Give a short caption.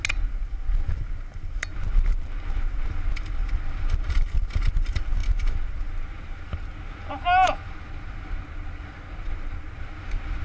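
Downhill mountain bike ridden fast over a rocky dirt trail, heard from a helmet-mounted camera: a constant low rumble of tyres and wind on the microphone, with the bike rattling and sharp knocks from hits on rocks.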